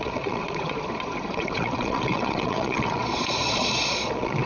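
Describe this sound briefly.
Scuba regulator breathing heard underwater.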